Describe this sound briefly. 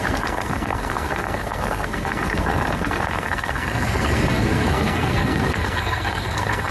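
Water boiling in a pot: a steady, dense bubbling full of small pops.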